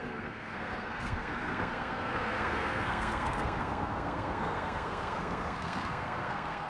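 A road vehicle passing on a highway: tyre and engine noise swells to a peak a few seconds in, then slowly fades.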